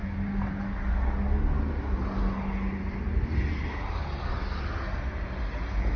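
Street ambience dominated by road traffic: motor vehicle engines running with a steady low hum under continuous traffic noise.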